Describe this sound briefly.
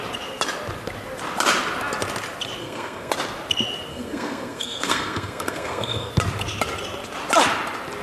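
Badminton rackets striking a shuttlecock back and forth in a long rally.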